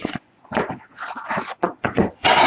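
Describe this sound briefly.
Trading cards handled at a round metal tin: a string of short scrapes, slides and light clicks as cards are pulled out and shuffled.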